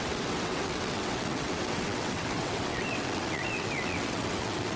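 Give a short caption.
Steady rush of a waterfall pouring into a rock pool.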